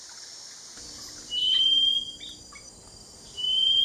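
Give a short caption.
Hairy-backed bulbul calls.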